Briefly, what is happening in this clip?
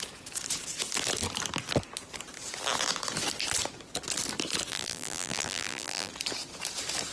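A Megacracks trading card pack wrapper being torn open and crinkled.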